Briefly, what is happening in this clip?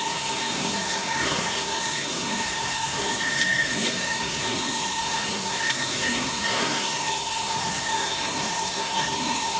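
Kongsberg XP cutting table's high-speed milling spindle, at 55,000 rpm, routing 1-inch Gatorfoam board at 500 inches a minute. It makes a steady high whine over a dense rushing noise, with a few faint ticks.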